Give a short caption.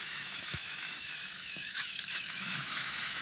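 Plarail Edward battery-powered toy train running on plastic track: the steady whir of its small geared motor with the wheels rattling over the rails.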